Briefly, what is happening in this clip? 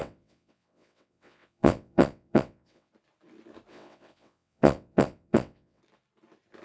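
Staple gun fastening an ATV seat cover.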